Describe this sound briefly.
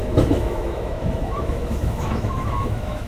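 Kintetsu 5800 series electric train running along the line, heard from inside.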